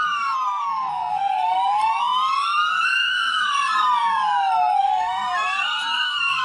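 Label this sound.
police siren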